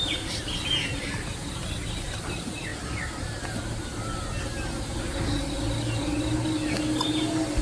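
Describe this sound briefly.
Rural outdoor ambience: a steady low insect buzz with scattered short bird chirps.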